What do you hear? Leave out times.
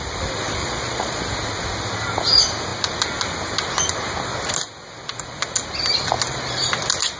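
A young kookaburra knocking a snail against a hard edge: sharp, irregular clicks and knocks of the shell being struck and cracked, over a faint steady hiss.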